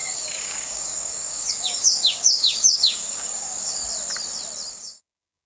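Outdoor ambience: a small bird sings a quick run of about eight descending chirps over a steady high-pitched hum. The sound cuts off suddenly about four and a half seconds in.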